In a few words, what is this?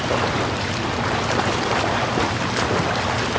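ocean waves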